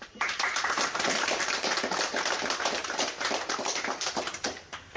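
A small group of about a dozen people clapping their hands together. The applause starts about half a second in and dies away near the end.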